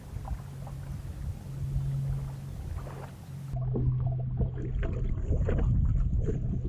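Water lapping and splashing irregularly against a small boat on a lake, over a steady low hum.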